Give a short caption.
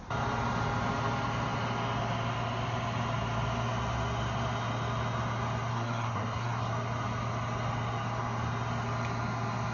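2004 Subaru WRX STI's turbocharged flat-four idling steadily through a 3-inch stainless steel custom exhaust, with a deep, even drone and no revving.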